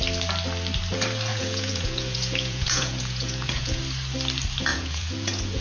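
Garlic and green chillies sizzling in hot oil in a metal kadhai, stirred with a steel ladle that scrapes the pan and clinks against it a few times, most sharply about two and a half and four and a half seconds in.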